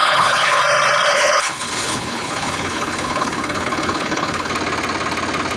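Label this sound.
toy motor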